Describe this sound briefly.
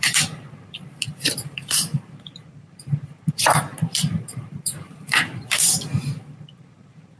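A deck of tarot cards being shuffled by hand.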